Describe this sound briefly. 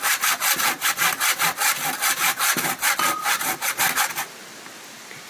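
Hand saw cutting through a frozen butcher's bone in quick, even back-and-forth strokes, in three bouts separated by short pauses.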